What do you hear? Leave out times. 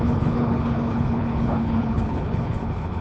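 Rear-mounted diesel engine of a Leyland Atlantean double-decker bus, heard from the back seat close above it, running steadily under way with road noise.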